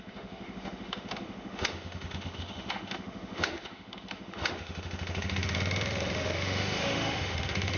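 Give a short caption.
Carburetted Yamaha Xeon 125 scooter's single-cylinder four-stroke engine running unevenly with irregular sharp knocks.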